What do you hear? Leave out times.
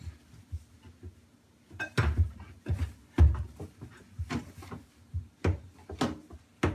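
Pots, pans and lids clattering and knocking in a kitchen cabinet as a toddler rummages through them.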